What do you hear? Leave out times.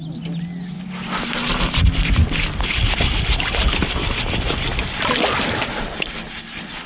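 Water splashing and churning as a small bass is reeled to a float tube and thrashes at the surface, with the baitcasting reel being wound.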